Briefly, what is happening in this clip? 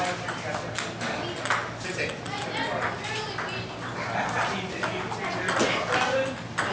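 Table tennis balls clicking off paddles and tables in rallies, a quick run of sharp ticks with play going on at several tables at once. Voices are heard among the clicks.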